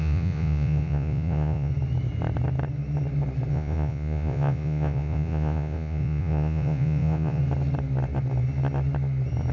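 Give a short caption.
Motors and propellers of a 450-size quadcopter running close to the camera, a loud steady drone whose pitch wavers up and down as the throttle changes.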